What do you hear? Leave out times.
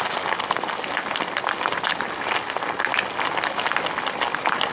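A knife cuts through lotus root on a wooden cutting board in several separate strokes.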